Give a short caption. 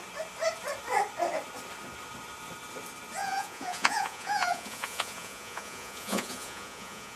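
Jack Russell Terrier puppy whining in short, wavering high calls, in two runs.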